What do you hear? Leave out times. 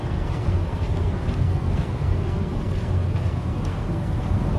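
Wind buffeting the microphone in a steady low rumble, with faint scattered ticks over it.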